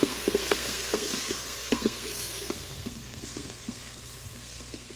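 Onions, garlic and mushrooms sizzling in hot coconut oil in an Instant Pot's metal inner pot while a wooden spoon stirs them, with frequent light knocks and scrapes of the spoon on the pot, busiest in the first two seconds.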